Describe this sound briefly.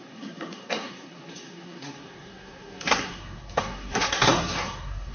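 Sheet-metal patch piece being handled and fitted against a car's quarter panel: scattered metal clanks and scrapes.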